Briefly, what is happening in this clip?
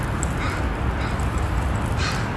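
Crows cawing a few times, faint, over a steady low rumble.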